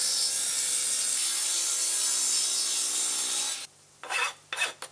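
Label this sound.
table saw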